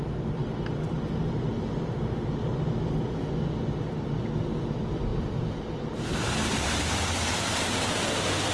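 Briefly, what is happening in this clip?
Road traffic.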